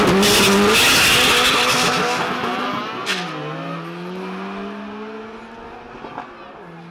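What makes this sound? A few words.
race car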